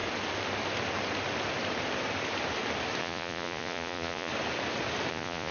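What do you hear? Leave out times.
Heavy rain pouring down steadily as a dense, even hiss.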